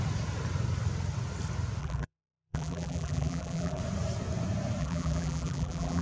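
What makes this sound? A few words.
background noise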